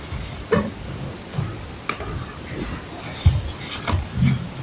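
Pencil drawing short straight lines along a plastic ruler on paper: faint scratching with light, irregular ticks as the ruler is shifted and the pencil tip sets down.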